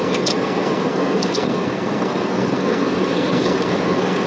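Boat engine idling steadily under a constant hiss of wind and sea, with two faint short ticks about half a second and one and a half seconds in.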